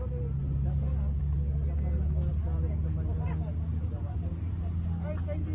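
An engine running with a steady low drone, under faint voices.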